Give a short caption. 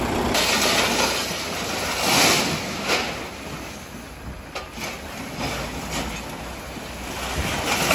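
Heavy diesel vehicles running steadily, a truck and a scrap-handling excavator, with several louder hissing, noisy surges.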